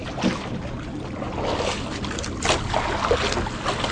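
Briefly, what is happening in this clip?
Fishing boat's engine running steadily with a low hum, with wind buffeting the microphone and occasional light knocks.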